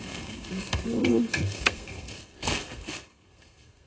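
A plastic garment cover rustling and crinkling as it is handled, with a few sharp clicks about halfway through. The rustling stops about three seconds in.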